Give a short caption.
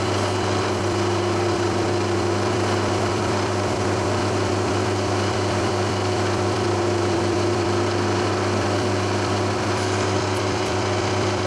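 Milling machine running with a steady hum as an 8 mm four-flute end mill plunge-cuts into steel bar stock under the power down feed, flooded with coolant.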